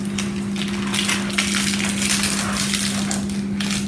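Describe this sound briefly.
Plastic wrapper of a small sealed toy packet crinkling and crackling as it is worked open by hand.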